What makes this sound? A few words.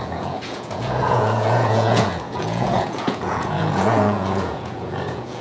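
dog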